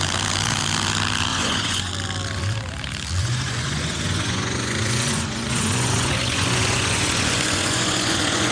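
Engines of demolition-derby pickup trucks running loud, revving up and down with rising pitch, about three seconds in and again from about six seconds.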